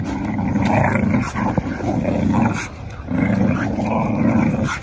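Pit bull-type dogs growling in play while tugging on a shoestring between them: long low growls lasting a second or two each, with short breaks between.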